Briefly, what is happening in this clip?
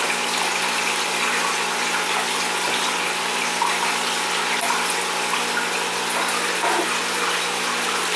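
Steady rush and trickle of aquarium water circulating, from the filter return and pump, over a low steady hum.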